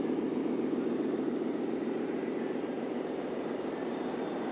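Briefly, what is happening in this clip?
Radio-controlled model semi-trucks' sound modules playing a diesel engine running steadily through their small loudspeakers.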